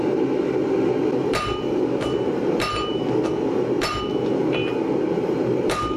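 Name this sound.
hammer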